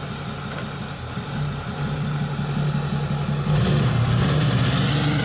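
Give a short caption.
Straight-piped 6.4-litre Power Stroke V8 diesel of a 2008 Ford F-250, with no DPF, idling with a low, steady note.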